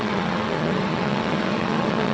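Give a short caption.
Big-block V8s of a Dodge Super Bee and a 1969 Camaro SS 396 doing burnouts.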